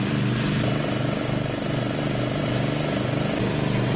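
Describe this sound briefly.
An engine running steadily close by, an even, pulsing drone, with a few sudden small shifts in its tone.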